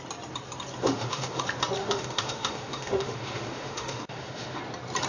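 Wire balloon whisk beating egg yolks by hand in a ceramic bowl, its wires ticking rapidly against the bowl's sides as the yolks are whipped until creamy.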